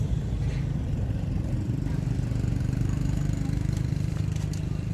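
An engine running steadily, a little louder in the middle, with a sharp click near the end.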